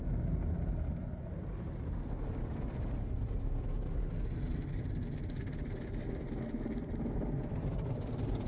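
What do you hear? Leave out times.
Sonny's car wash tunnel equipment working over the car, heard from inside the cabin: water spray and cloth brushes beating on the body and windows make a steady, loud wash of noise over a heavy low rumble.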